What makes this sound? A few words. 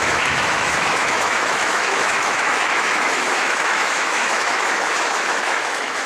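applause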